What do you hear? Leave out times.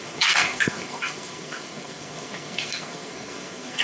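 Two cats moving and pawing in shallow bathtub water: scattered small splashes and drips.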